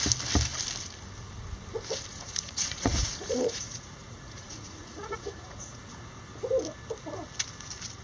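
Bantam chickens clucking softly in short calls, with sharp knocks and rustling as a hen pecks at a hanging ear of corn and scratches in dry leaves; the loudest knock comes about two and a half seconds in.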